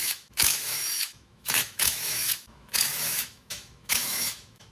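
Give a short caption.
Cordless drill-driver running crankcase bolts out of a Kawasaki STX-15F jet ski engine in repeated short bursts.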